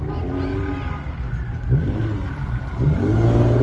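A car engine revving hard in bursts as the sedan spins donuts, its pitch climbing and falling again. About three seconds in it revs up and is held high and loud.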